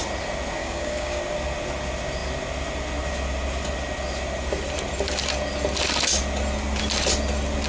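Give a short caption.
Union Special 35800 feed-off-the-arm industrial sewing machine running, sewing a double seam through denim.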